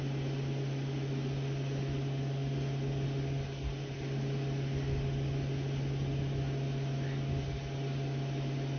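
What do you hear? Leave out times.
Steady low mechanical hum of machinery running continuously, like an idling engine or motor.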